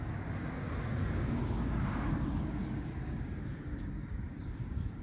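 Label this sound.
vehicle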